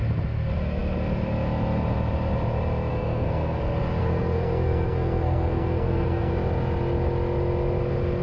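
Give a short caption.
Suzuki SV650S 90-degree V-twin running through an aftermarket Ixil exhaust, its pitch rising and falling gently with the throttle.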